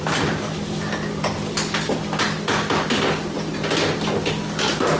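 Scattered light clicks and knocks of someone moving about a kitchen off-camera while fetching butter, over a steady low hum. The sharpest knock comes near the end.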